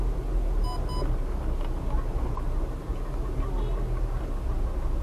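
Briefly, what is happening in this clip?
Car cabin noise while driving slowly: a steady low engine and road rumble.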